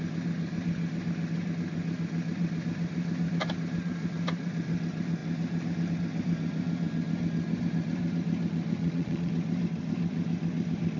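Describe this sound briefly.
1968 Chevelle Malibu's stack-injected engine idling steadily, with no revving.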